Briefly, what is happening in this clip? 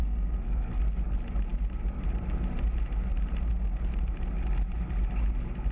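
Wind rushing over the microphone of a mountain bike descending a paved mountain road at speed, with a steady hum from its all-terrain tyres rolling on the asphalt.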